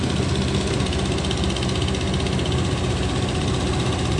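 Kobelco hydraulic excavator's diesel engine running steadily while it works its bucket in mud, with a fast, even clatter.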